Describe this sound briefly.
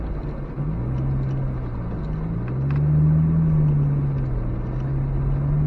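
Suzuki X-90's engine heard from inside the cabin while driving, its note rising and falling with several gear changes.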